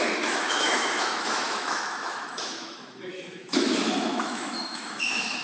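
Indistinct voices in a large hall, with a few short pings of a table tennis ball between points.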